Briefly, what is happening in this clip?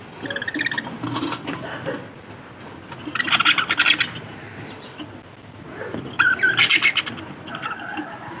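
Budgerigars chattering and warbling in a cage.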